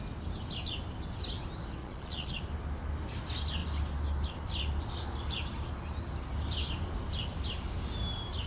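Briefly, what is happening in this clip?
House sparrows chirping.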